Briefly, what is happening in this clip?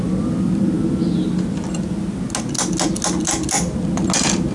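Scattered clicks and clacks of a sharpening jig's blade holder being loosened and reset by hand to fit a blade.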